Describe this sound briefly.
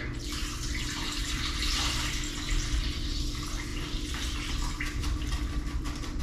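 Liquid brine poured from a bowl into a plastic zip-top bag of bluefish pieces.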